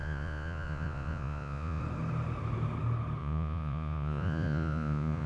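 Motorcycle engine running at low speed inside a parking garage, its pitch sinking slowly as it rolls along, then rising in a short throttle blip about four and a half seconds in.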